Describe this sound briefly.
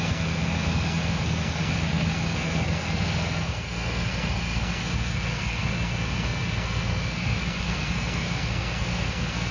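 Piper PA-28's piston engine and propeller droning steadily, heard inside the cabin in flight.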